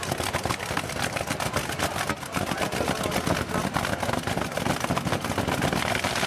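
Modified pulling tractor's open-stack engine idling after a completed full pull, a loud rapid uneven crackle from the unmuffled exhaust.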